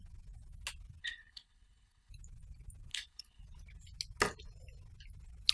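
A quiet room with a few faint, scattered clicks, about half a dozen, the clearest about four seconds in.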